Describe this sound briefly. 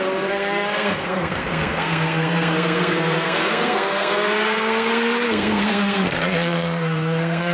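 Rally car engine being driven hard, the pitch climbing under acceleration and dropping sharply at each gear change or lift-off, again and again. Tyre squeal and skidding come through at times.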